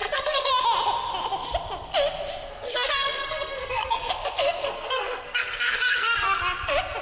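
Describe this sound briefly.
A baby laughing, high-pitched, in repeated bouts with short pauses between them.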